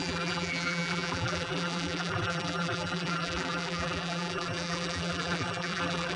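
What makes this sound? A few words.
engine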